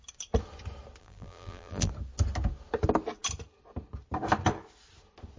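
Steel adjustable wrenches clinking and clunking against the pipe fittings and the cabinet floor as they come off the supply-line nut and are set down: a string of sharp metallic clicks and knocks.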